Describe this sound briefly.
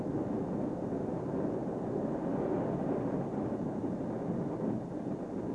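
Large football stadium crowd cheering as the home team takes the field, a dense steady roar of many voices, heard through a TV broadcast.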